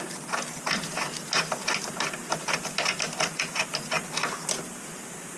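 Sharp, irregular metallic clicks from a hand tool loosening the pilot assembly fittings of a natural gas water heater burner. The clicks stop about five seconds in.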